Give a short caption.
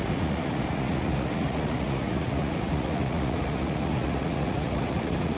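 Shallow rocky stream rushing over stones and small rapids: a steady, even rush of running water.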